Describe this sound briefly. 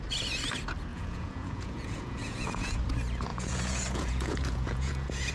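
Small electric motor and gearbox of a cheap MN96 1/12-scale RC crawler whirring and squeaking as it crawls over rocky dirt, with clicks and scraping from the tyres and chassis on the rocks.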